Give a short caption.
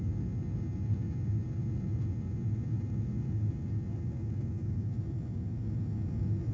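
Jet airliner's turbofan engines running at a steady pitch with a dense low rumble, heard inside the cabin as the plane rolls along the ground.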